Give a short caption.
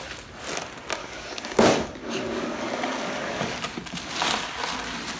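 Unpacking a cardboard shipping box: bubble wrap and cardboard rustling and crinkling as a bubble-wrapped skateboard deck is handled and lifted out.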